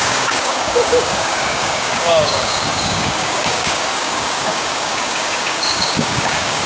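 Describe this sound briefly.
Outdoor background noise: a steady hiss.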